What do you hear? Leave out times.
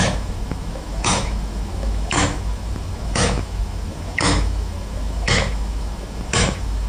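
Handheld suction cupping gun with a small plastic cup doing flash cupping on the skin.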